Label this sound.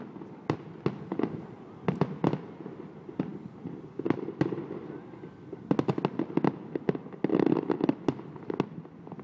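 fireworks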